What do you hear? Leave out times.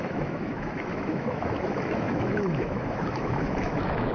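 A fast-flowing river rushing and splashing close to the microphone.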